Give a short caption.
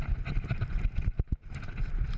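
Mountain bike ridden fast down a dirt singletrack: a steady rumble of tyres on the trail, with frequent knocks and rattles as the bike hits bumps.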